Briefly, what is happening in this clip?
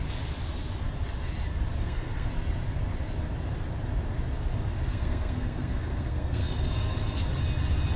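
Diesel-hauled freight train rolling across a steel trestle.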